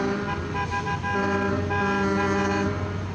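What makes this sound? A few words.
vehicle horn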